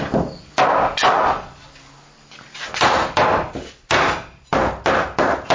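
Hammer driving nails into a wooden batten on plank boards: about a dozen sharp blows, a run of four, a pause of about a second, then a faster run of eight.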